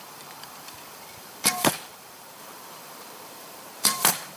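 Two arrows shot from a 40-pound bow. Each is a faint release snap followed a split second later by a loud, sharp smack as the arrow strikes a cardboard target.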